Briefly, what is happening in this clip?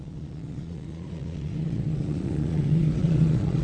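A motor vehicle passing by.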